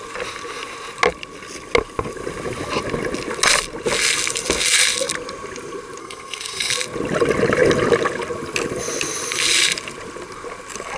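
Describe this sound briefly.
Scuba divers' regulators heard underwater.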